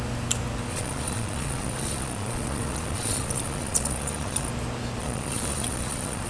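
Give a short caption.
Steady low electric hum of a running window fan.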